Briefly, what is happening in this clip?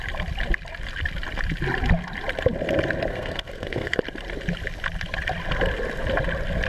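Muffled water sloshing and gurgling heard from underwater, over a steady low rumble.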